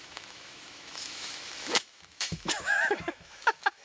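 A golf club swishing through a short chipping swing and striking the ball off the grass with one sharp click about two seconds in, followed by a brief voice exclamation.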